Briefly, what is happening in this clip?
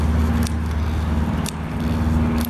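A steady low machine hum.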